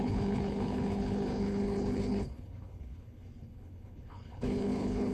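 Cecotec coffee machine's pump humming steadily while it brews an espresso. The pump cuts out about two and a half seconds in and starts again about two seconds later.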